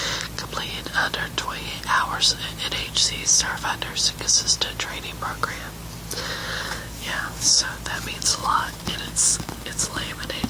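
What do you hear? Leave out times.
Whispered speech: a soft, breathy voice talking in short runs of syllables with brief pauses.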